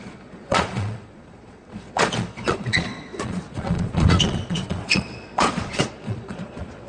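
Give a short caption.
A badminton rally: repeated sharp smacks of rackets hitting the shuttlecock at an irregular pace, with brief high squeaks of court shoes between shots.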